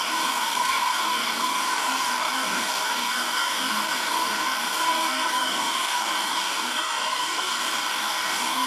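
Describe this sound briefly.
Handheld vacuum cleaner running steadily, a constant motor whine over a hiss, with its nozzle held against a cat's head and fur.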